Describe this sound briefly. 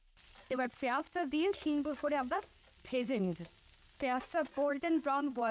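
Food frying in hot mustard oil in a pan, a steady sizzling hiss, with stirring. A voice comes in over it in several short stretches.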